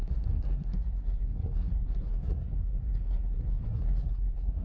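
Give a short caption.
Car on the move: a steady low rumble of engine and road noise, with the engine note drifting slightly in pitch now and then.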